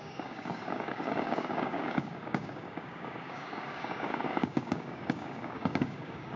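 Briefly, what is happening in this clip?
Fireworks display: aerial shells bursting.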